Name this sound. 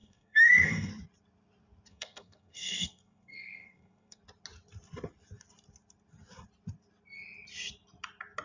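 chirps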